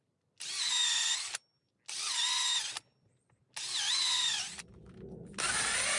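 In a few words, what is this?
cordless drill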